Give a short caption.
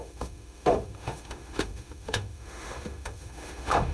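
Plastic refrigerator base grille being pushed into place, its side tabs going into their clips: a series of sharp plastic clicks and knocks.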